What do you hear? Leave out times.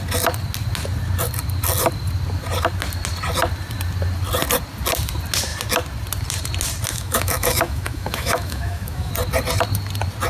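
LT Wright Bushcrafter HC's carbon-steel knife blade carving down a dry wooden stick for a bow drill spindle.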